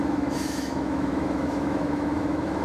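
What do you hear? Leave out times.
Class 37 diesel-electric locomotive's English Electric V12 engine running under power as it pulls away, a loud steady drone holding one pitch.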